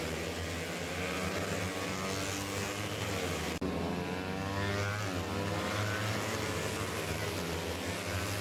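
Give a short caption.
Several small underbone racing motorcycles running at high revs, their engine notes rising and falling as they brake, shift and accelerate through a corner.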